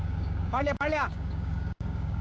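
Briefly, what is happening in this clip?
A bus engine idling with a steady low rumble.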